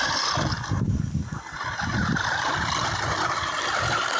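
Small electric RC buggy driving up a loose sand pile, its motor and tyres on sand heard faintly under an uneven low rumble.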